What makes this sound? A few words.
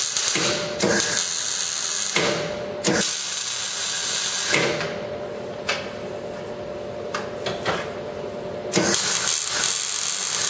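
welder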